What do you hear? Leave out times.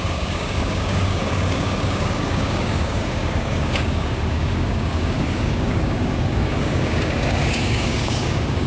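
Pickup truck engine idling steadily, a continuous low hum, with a few faint clicks.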